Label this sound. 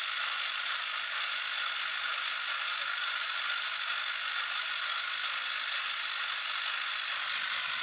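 electric motor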